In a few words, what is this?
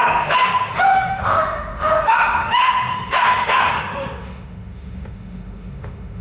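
dog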